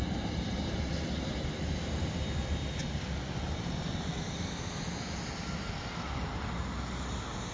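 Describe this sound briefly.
Empty coal hopper wagons rolling past with sharp wheel clicks over the rail joints, while the level crossing warning bell rings in steady pulses.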